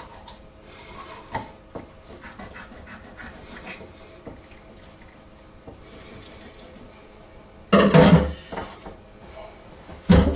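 A knife scoring the skin of a horse mackerel on a wooden chopping board, with faint scratching and clicking strokes. About eight seconds in comes a loud clatter as the knife is set down in the stainless steel sink, and near the end a thump as the fish is turned over on the board.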